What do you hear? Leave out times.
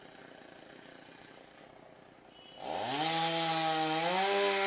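Chainsaw idling.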